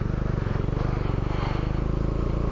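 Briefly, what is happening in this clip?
Motorcycle engine running as the bike climbs a rough, rocky dirt track, a steady low rumble broken by frequent knocks and rattles as it jolts over stones.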